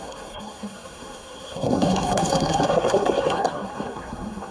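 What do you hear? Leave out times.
Scuba diver breathing through a regulator underwater.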